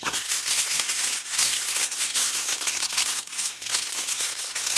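Sheet of aluminium foil crinkling and crackling as it is folded and pressed over a plate by hand.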